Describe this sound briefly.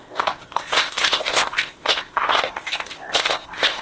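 Clear plastic blister packaging crinkling and crackling as it is peeled and torn off a cardboard backing card, in irregular bursts.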